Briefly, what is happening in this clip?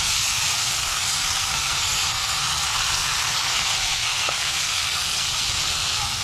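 Chicken pieces frying in hot oil in a skillet over a wood fire: a steady sizzle.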